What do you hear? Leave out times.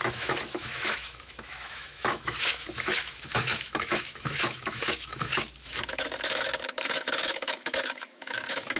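Hands squeezing and pulling a purple slime, with dense wet crackling and clicking.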